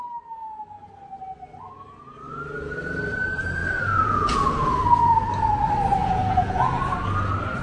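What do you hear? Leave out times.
Emergency vehicle siren wailing.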